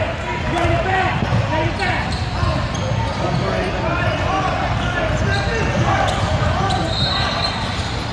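Basketball dribbled on a hardwood gym floor, over a steady babble of many players' and spectators' voices in a large hall.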